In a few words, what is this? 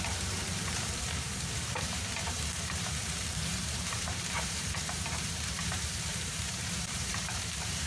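frying food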